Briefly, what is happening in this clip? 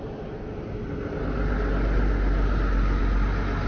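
Road traffic.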